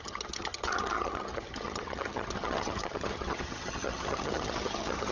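Mountain bike ridden fast down a dirt singletrack: wind on the microphone makes a steady low rumble, over which the bike gives many quick rattles and clicks as it runs over bumps.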